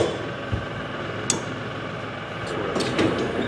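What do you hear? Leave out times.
LS compact tractor's diesel engine idling steadily, with a scatter of sharp metal clanks and knocks from the three-point hitch hardware being handled while the bush hog is hooked up.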